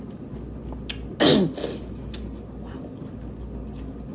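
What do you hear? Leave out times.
Close-miked chewing of corn on the cob, with many small wet clicks from the mouth.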